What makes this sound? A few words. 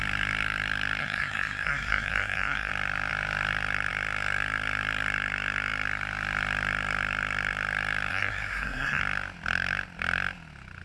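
ATV engine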